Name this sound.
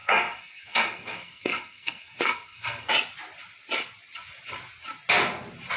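spoon stirring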